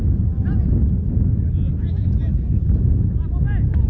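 Wind buffeting the camera microphone, a loud steady low rumble, with brief distant shouts from the pitch several times over it.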